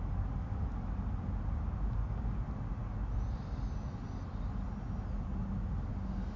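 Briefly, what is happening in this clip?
Outdoor ambience in a meadow: a steady low rumble.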